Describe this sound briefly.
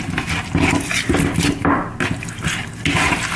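Raw chicken leg quarters being put into a plastic mixing bowl.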